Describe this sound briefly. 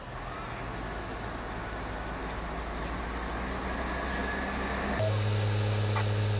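A fire apparatus diesel engine runs steadily at a constant fast idle, a deep, even hum that fills the sound.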